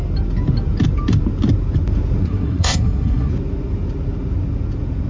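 Low, steady rumble of a motor vehicle. There is a cluster of soft knocks between one and two seconds in and one short, sharp click near three seconds in.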